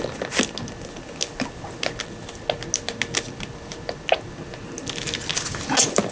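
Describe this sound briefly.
Irregular soft clicks, crinkles and rustles of handling: a rubber-gloved hand holding a newborn kitten to a nursing bottle on a crinkly pad, with a few sharper knocks.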